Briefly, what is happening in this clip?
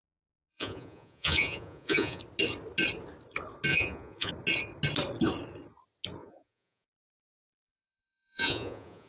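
Close-miked eating of instant noodles.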